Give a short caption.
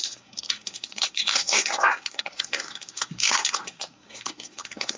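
Trading cards from a 2015 Bowman baseball box being handled and sorted by hand.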